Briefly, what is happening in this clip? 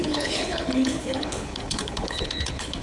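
Rapid, irregular light clicks and taps, with low voices now and then.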